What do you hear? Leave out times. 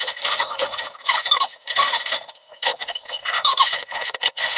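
White PP-R plastic water pipes and fittings being handled and worked into place: squeaks of plastic rubbing on plastic, with scattered clicks and a couple of sharper knocks.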